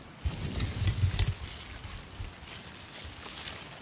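Wind gusting on the microphone, strongest from about half a second to one and a half seconds in, with crackly rustling of pepper plant leaves.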